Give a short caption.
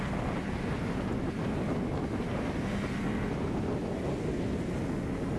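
Motorcycle engine running under way, with wind buffeting the microphone.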